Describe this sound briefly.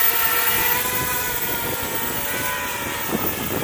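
RoboCat 270 racing quadcopter's motors and propellers whining in flight, the pitch wavering as the throttle changes.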